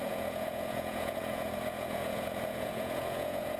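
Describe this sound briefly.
Quarter midget race car's single-cylinder Honda engine running steadily at race speed, heard close up from a camera mounted on the car.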